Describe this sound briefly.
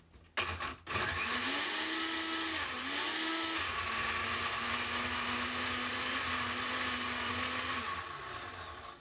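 Countertop blender: a few knocks as the jar is seated on the base.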